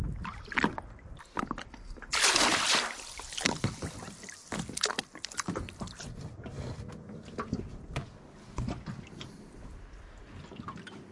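A baited wire-mesh prawn trap is handled and dropped over the side of an inflatable dinghy, with a loud splash about two and a half seconds in. Then its line pays out over the rubber tube, with scattered knocks, clatters and rubbing.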